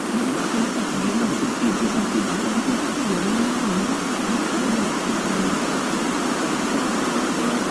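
Loud, steady FM static hiss from an SDR receiver tuned to a distant FM broadcast station whose signal has faded into the noise. Only faint wavering traces of the programme audio come through underneath.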